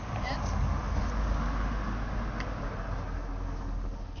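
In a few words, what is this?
background noise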